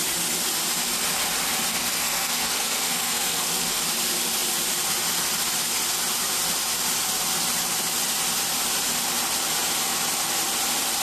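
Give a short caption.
A rug-cleaning machine running steadily, a constant motor noise with a hiss.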